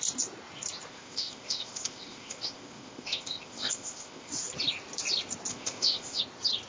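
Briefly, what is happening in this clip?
Enamelled copper magnet wire, a bundle of parallel strands, squeaking and scraping in quick, irregular strokes as it is pushed by hand into the slots of an electric motor stator.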